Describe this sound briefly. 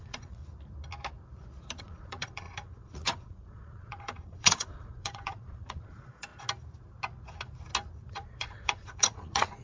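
Steel combination wrench clicking and clinking against the injection line nuts on a Mercedes 240D diesel's injectors as they are tightened after bleeding air from the fuel lines: irregular sharp metal ticks, a few loud clinks among them, over a low steady hum.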